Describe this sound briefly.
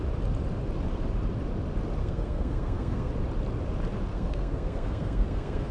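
Steady rush of a fast-flowing river, with wind rumbling on the microphone.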